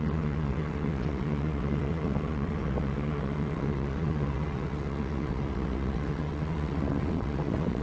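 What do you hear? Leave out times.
Tugboat's diesel engine running steadily under load, a deep even drone that holds the same pitch throughout.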